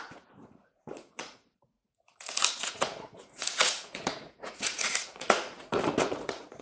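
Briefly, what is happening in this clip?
Packing tape being ripped off a cardboard shipping box and the cardboard crunching as the box is worked open by hand.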